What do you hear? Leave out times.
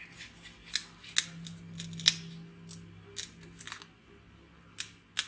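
A thin clear plastic strip clicking and scraping against the metal end of a small steel tube as it is worked into place by hand: about a dozen sharp, irregular clicks.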